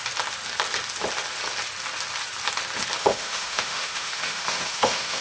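Fennel slices frying in olive oil on a stovetop griddle: a steady crackling sizzle. Three knife knocks on a wooden cutting board come about two seconds apart as a lemon is trimmed.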